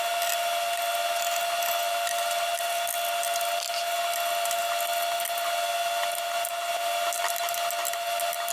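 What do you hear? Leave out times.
Sped-up sound of hands assembling a plastic printer base plate: quick scattered clicks and taps of small screws and parts over a steady high-pitched hum. It starts and stops abruptly.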